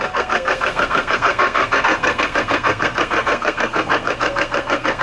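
Spirit box (ghost box) sweeping through radio stations, giving a fast, even chop of static at about eight pulses a second.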